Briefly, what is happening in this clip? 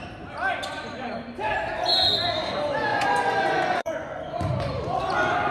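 Volleyball being hit back and forth in a gymnasium: sharp thuds of the ball struck over and over, under players and spectators shouting and chattering, all echoing in the large hall.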